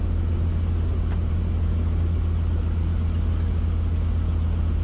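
Helicopter engine and rotor noise: a loud, steady drone with a strong low hum that does not change.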